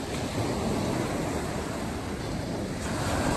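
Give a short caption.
Atlantic surf washing onto a sandy beach.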